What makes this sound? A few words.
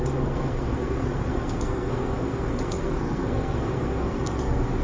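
computer mouse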